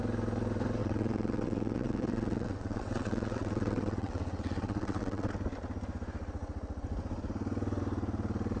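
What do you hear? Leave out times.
Suzuki DR650's single-cylinder engine running steadily under the rider.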